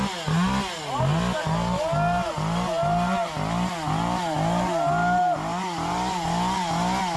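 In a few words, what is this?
chainsaw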